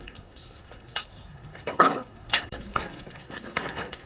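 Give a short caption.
Small knife paring the hard skin off a pumpkin against a wooden chopping board: irregular scrapes and light knocks.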